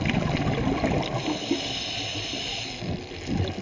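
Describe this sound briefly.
Scuba diver breathing underwater.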